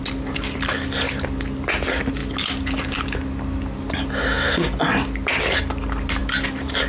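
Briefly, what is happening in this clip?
Close-up eating of snail curry by hand: many short, sharp sucking noises as the snails are sucked out of their shells, mixed with clicks of shells against the plates and chewing.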